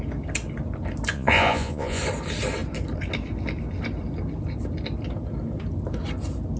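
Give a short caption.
Close-miked chewing of a mouthful of soft, saucy Korean braised chicken (jjimdak): many small wet clicks and smacks.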